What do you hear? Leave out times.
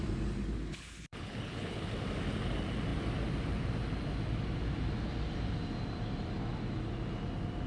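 Outdoor city street noise.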